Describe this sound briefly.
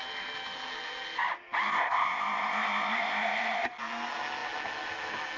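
Small electric screwdriver motor whirring steadily as it undoes the screws holding the scooter's plastic panels.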